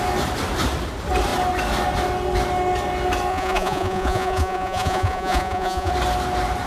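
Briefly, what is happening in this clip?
Freight train passing.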